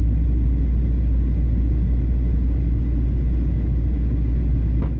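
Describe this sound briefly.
Steady low rumble of jet engines and rushing air heard inside an airliner cabin as the plane descends on approach.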